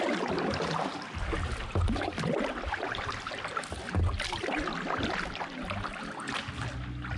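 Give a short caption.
Kayak paddle strokes dipping into calm water, with irregular splashes and water trickling off the blades. A low rumble comes and goes.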